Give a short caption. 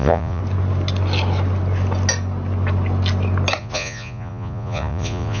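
A metal spoon and fork clinking and scraping on a ceramic plate while eating, in many short irregular clicks, with chewing between them. A steady low hum runs underneath.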